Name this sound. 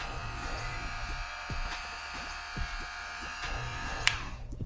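hair clipper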